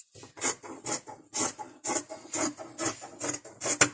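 Tailor's scissors cutting through cloth on a table: a steady run of rasping snips, about two a second.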